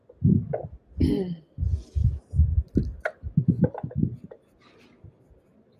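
Writing on paper with a pen, picked up through the desk as a run of short low thuds and taps, with a brief scratchy hiss about two seconds in.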